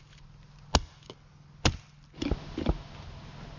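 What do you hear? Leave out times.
Hand-splitting old aspen wood on a chopping block with a hatchet and a big knife.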